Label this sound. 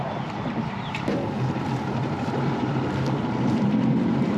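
outboard motor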